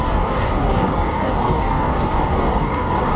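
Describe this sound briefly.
Loud, steady wind rush buffeting the handlebar camera's microphone as a road bike descends a mountain road at speed.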